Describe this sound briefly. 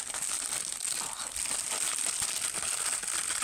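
Plastic packaging crinkling and rustling as it is handled: a bubble-lined mailer and clear plastic bags being pulled open and emptied.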